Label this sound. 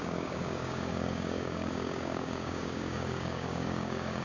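propeller aircraft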